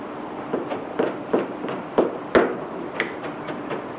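Kitchen knife chopping a red chilli on a plastic cutting board: irregular knocks of the blade on the board, roughly one to two a second, with one sharper knock near the middle.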